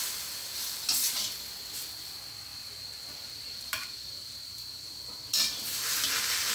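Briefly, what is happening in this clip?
Water spinach sizzling in oil, water and fish sauce in a steel wok as it is stirred and tossed with a spatula: a few short bursts of sizzle.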